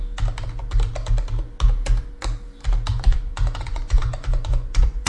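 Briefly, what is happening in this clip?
Typing on a laptop keyboard.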